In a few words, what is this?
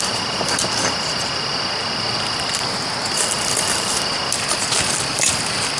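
hand saw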